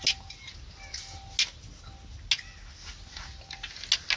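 Five sharp, unevenly spaced clicks of a knife and utensils against a plate and bowl as food is cut and prepared by hand. A faint steady tone comes and goes between them.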